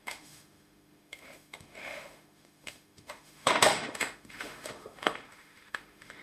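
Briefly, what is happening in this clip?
Tape runner drawn along a sheet of cardstock in three short rasping strokes, with light clicks of paper and tool handling.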